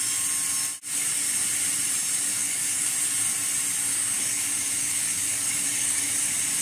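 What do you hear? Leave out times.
Large sawmill band saw cutting through a sugi (Japanese cedar) log. A loud, steady noise of the blade in the wood, with a low hum under it.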